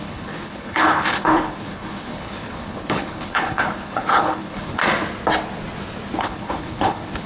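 A spoon stirring and scraping a dry, crumbly flour-and-sesame mixture in a metal kadhai, knocking against the pan's sides about eight times at uneven intervals. The loudest knocks come about half a second in and about four and a half seconds in.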